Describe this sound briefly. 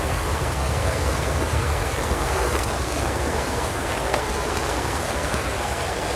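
Steady rush of a small mountain trout stream flowing over shallow riffles.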